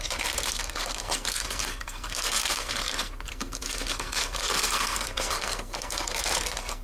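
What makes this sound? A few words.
plastic bag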